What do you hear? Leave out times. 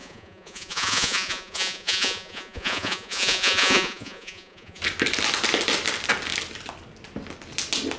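Clear plastic packing tape being picked at, cut with scissors and peeled off a cardboard box, crackling and tearing in a string of noisy bursts.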